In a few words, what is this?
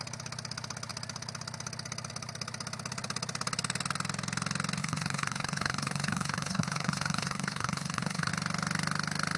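aircraft engine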